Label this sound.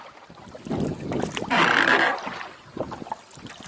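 oars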